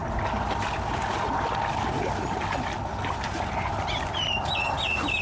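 Feet wading and splashing through shallow muddy water, with scattered small splashes and sloshes. Near the end, a run of about five short, high, repeated animal calls.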